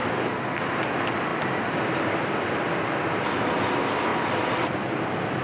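Steady running noise of a paper winding machine as a web of brown paper unwinds off a large roll and runs over steel rollers, with a faint whine joining for about a second near the middle.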